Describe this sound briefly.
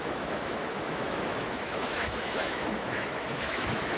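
Small sea waves washing steadily onto a stony, shingle shore, with a little wind on the microphone.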